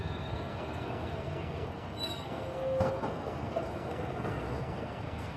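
Passenger train rolling slowly through a station yard, heard from on board a carriage just behind the diesel locomotive: a steady rumble of wheels on rails, with a short squeak and a knock about two and a half seconds in.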